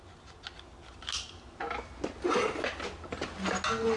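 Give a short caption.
Scattered clicks and knocks of a CZ 455 bolt-action rimfire rifle being handled and settled at a bench rest before firing, with a quiet stretch early on.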